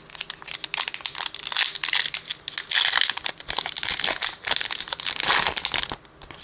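A trading-card pack's foil wrapper being crinkled and torn open by hand: a run of crackling rustles with a few louder tearing bursts, the loudest about one and a half, three and five and a half seconds in.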